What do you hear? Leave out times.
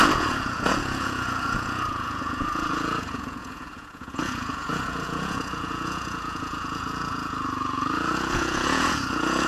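Honda CRF450 four-stroke single-cylinder dirt bike engine, heard from the rider's position, running and revving as the bike rides over gravel.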